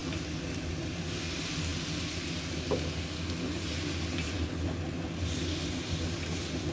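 Bitter melon and salted squid sizzling in a wok while being stirred with a wooden spatula, over a steady low rumble, with a few clicks of the spatula against the pan.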